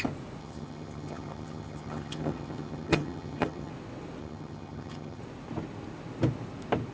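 Freight train of covered hopper cars rolling slowly past, its wheels clacking over the track in pairs about half a second apart, a pair every three seconds or so, over a steady low rumble.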